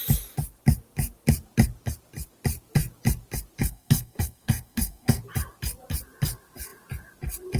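Computer mouse scroll wheel clicking, faint and steady at about four clicks a second, as a long on-screen list is scrolled down.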